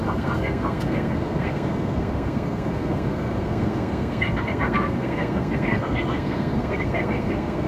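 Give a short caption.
Airliner cabin noise in flight: a steady, even rush of engine and airflow, with faint voices now and then.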